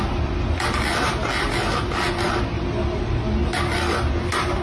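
Plastic bowl with a cat in it scraping and rubbing as the cat shifts about, in short rasping strokes: a run of them about half a second in and a few more near the end, over a steady low hum.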